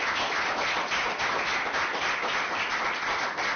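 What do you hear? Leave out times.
Audience applauding.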